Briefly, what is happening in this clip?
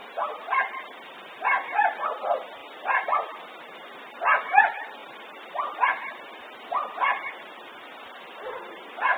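A dog barking over and over, picked up by a home security camera's microphone.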